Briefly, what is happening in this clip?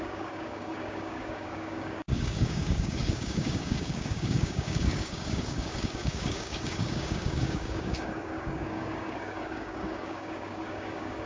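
Steady mechanical hum of an electric oven's fan running.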